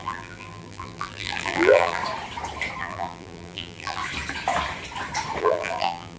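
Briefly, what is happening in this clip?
Bath water sloshing in a filled tub, stirred by hand.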